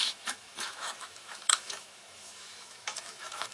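Small steel watchmaker's tools and a steel mesh watch bracelet being handled: light metallic clicks, taps and scrapes, with a sharp click a little under one and a half seconds in. Near the end, a quick run of small clicks as a pointed tool works at the bracelet's end link beside the case.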